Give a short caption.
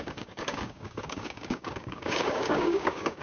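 Clear plastic blister packaging and a cardboard figure box being handled and pulled apart.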